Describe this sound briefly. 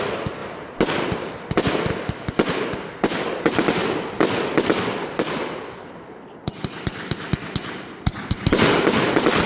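Multi-shot fireworks cake firing.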